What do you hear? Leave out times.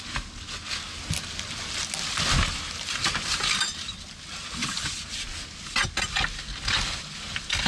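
Hand digging in soil, stones and dry leaves: irregular scrapes, rustles and knocks from a pick and scoop, with a few sharper knocks.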